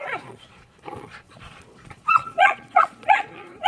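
Puppies yapping: a couple of short, high-pitched barks near the start, then a quick run of about five yaps from a little past halfway on.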